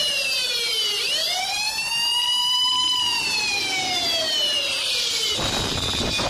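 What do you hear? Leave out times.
Siren wail played loud through a DJ sound system during a sound test.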